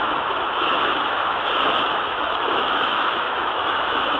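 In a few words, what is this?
kayak paddle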